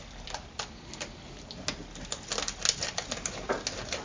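Rapid, irregular small clicks and crinkles from hands handling foil blind-bag packaging and small plastic pony figures on a tabletop, more frequent in the second half.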